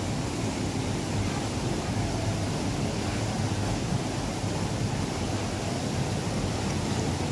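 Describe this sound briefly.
Small waterfall and shallow river rapids rushing steadily, a loud, even roar of water.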